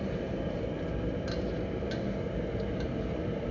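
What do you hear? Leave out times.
Metal spatula stirring a simmering chicken curry in a steel wok.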